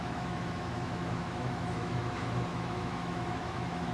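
Steady mechanical room hum with a faint constant whine, unchanging throughout.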